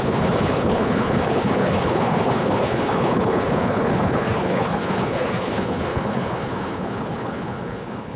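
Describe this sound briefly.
Water sounds.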